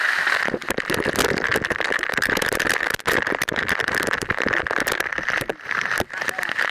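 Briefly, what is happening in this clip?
Waterfall water pouring directly onto the camera, splattering on the microphone in a dense, irregular crackle, over the steady rush of the falls.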